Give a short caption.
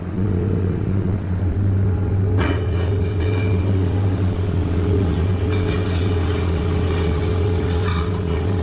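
Skid steer loader engine running steadily, with a few sharp metallic clanks on top, the sound of corrugated steel bin sheets being moved.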